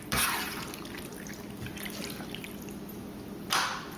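A serving spoon scooping thick, saucy penne Alfredo out of a skillet and tapping it into a foil loaf pan: a wet clatter a moment in, then a sharp tap of the spoon against the foil pan near the end.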